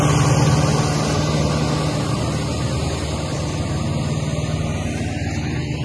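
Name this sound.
tractor engine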